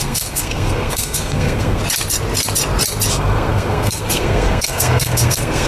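Hand scissors snipping leaves and stems off a garden plant: a run of short, sharp snips at an irregular pace, often two in quick succession.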